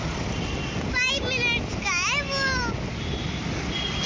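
Steady wind rumble on the microphone from a moving fairground ride. A young girl's high voice calls out from about a second in until nearly three seconds.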